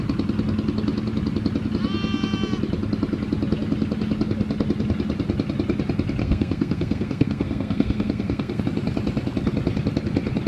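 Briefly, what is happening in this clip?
A steady low hum with a fast, even pulse, like a small engine running at a distance.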